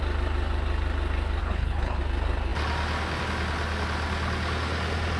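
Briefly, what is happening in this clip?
Compact tractor engine running steadily at idle.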